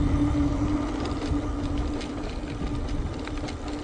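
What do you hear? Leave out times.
Wind rushing over the microphone during a bicycle ride, in gusts that rise and fall, with a steady hum underneath.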